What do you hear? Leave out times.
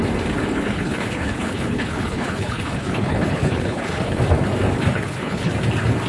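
Heavy thunderstorm rain pouring, made louder by roof runoff draining at the corner of a house.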